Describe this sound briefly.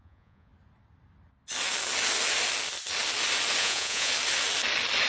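Homemade CO2-powered BB gun firing a continuous burst.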